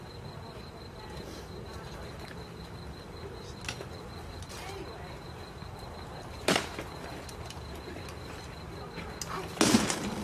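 Sharp cracks of rattan sword blows landing in armoured sparring: one loud strike about six seconds in and a quick cluster of hits about nine and a half seconds in, the last with a short low ring.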